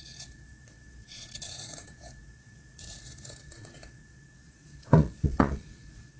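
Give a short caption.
Scissors cutting fabric: a few short, crisp snips through a small piece of cloth.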